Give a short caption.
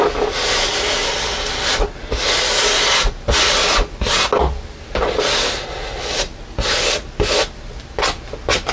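Tissue paper rustling and crinkling as hands smooth it flat onto a glued board.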